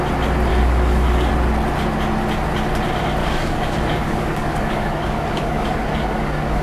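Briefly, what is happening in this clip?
Scania OmniCity single-deck bus heard from inside the cabin while under way: the rear-mounted diesel engine runs steadily over road noise.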